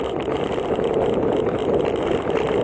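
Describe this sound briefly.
Steady rolling noise of a bicycle ride on city pavement, picked up by a bike-mounted camera: tyre hum with the rattle of the bike and mount.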